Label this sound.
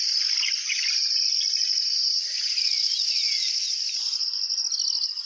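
insects and birds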